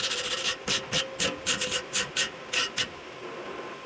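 Steel wire brush scrubbed over a fresh weld bead on steel rebar to clean it, in about ten quick scratchy strokes that stop about three seconds in.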